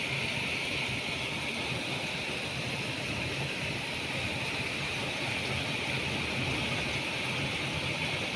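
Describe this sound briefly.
Heavy rainstorm with hail pouring down in a steady rushing noise, with storm water running through the flooded street.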